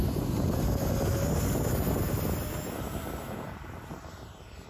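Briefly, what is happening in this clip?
Electric ducted fan of a Freewing 6S Hawk T1 RC jet spooling up with a wavering whine that rises and falls with the throttle.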